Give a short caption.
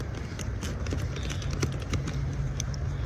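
Hands handling gear on a backpack: a run of small clicks and light clinks.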